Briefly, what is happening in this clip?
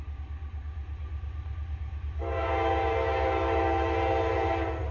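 Approaching Norfolk Southern diesel freight train: a low rumble grows steadily louder as the locomotives near.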